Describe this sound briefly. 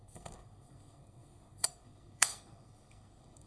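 Eggshells tapped against the rim of a plastic food processor bowl to crack them: four sharp clicks.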